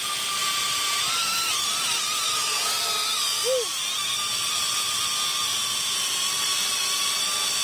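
XK X300 quadcopter's motors and propellers whining steadily in flight, the pitch wavering briefly about one to two seconds in. A brief high note sounds about three seconds in.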